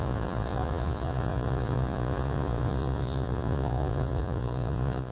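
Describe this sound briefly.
Inside the cabin of a Mercedes-Benz OF-1519 city bus at cruising speed: a steady low engine drone mixed with road and tyre noise.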